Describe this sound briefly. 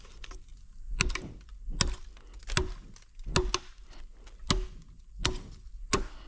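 Bamboo being chopped with a blade.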